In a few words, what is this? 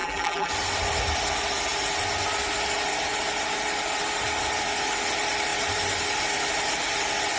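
RC truck sound module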